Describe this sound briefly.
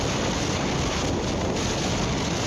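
Steady rush of wind on the microphone from a Yamaha R15 V3 cruising in sixth gear at about 80 to 100 km/h, with the 155 cc single-cylinder engine's drone mixed in underneath.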